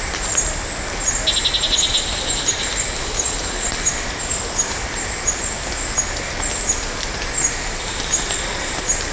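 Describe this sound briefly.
Insects chirping: a steady run of short, high chirps.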